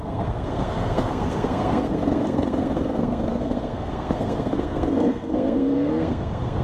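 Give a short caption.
Dirt bike engine running under load on a trail ride, the revs rising and falling as the rider works the throttle, with a few quick wavering changes in pitch.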